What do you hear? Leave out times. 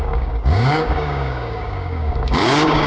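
Toyota GR Supra's turbocharged 3.0-litre inline-six idling through a catless Fi Exhaust valvetronic system with the valves opened by remote.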